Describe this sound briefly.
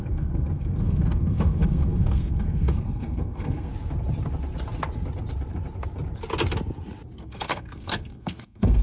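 A Ford F-150 pickup driving slowly over a dirt lot, heard inside the cab: a steady low engine and road rumble with scattered rattles and knocks.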